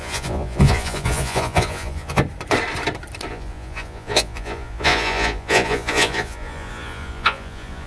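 Wing nuts being unscrewed by hand from a car tail light's threaded mounting studs: scattered small clicks, scrapes and rubbing, with a sharper knock about two seconds in.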